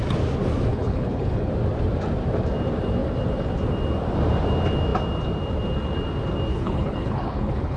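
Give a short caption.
Airport escalator running.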